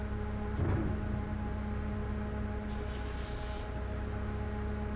Soundscapes > Other
250810 202810 PH Ferry boat docking and unloading
Ferryboat docking and unloading. I made this recording from the deck of a ferryboat docking in the harbour of Calapan city (Oriental Mindoro, Philippines). First, one can hear some cars starting while the ship gets ready for docking. Then, several machineries will be activated (anchor, doors opening, and more), and the vehicles will start to exit. Recorded in August 2025 with a Zoom H5studio (built-in XY microphones). Fade in/out applied in Audacity.
machinery, noise, bang, atmosphere, ferry, ship, ferryboat, field-recording, unloading, loud, trucks, unload, port, vehicles, engine, cars, Calapan-city, Philippines, heavy, noisy, motorcycles, machine, docking, boom, dock, harbour, boat, pier, voices